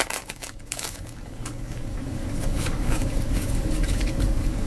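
Foil booster-pack wrapper crinkling and crackling as the next pack is handled and opened. From about two seconds in, a low rumble grows louder and becomes the loudest sound.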